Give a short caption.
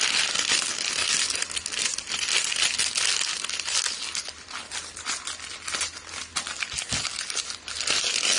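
Black gift wrap crinkling and rustling continuously, with many small crackles, as it is folded and creased by hand around a box.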